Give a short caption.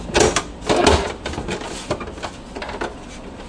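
Sharp plastic clicks and knocks as the outer casing of an Epson L120 inkjet printer is pressed and snapped into place by hand.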